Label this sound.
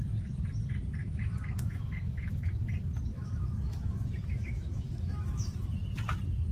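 bird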